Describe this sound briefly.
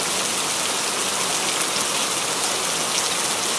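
Recorded rain falling steadily: an even hiss with a fine patter of drops, unchanging throughout.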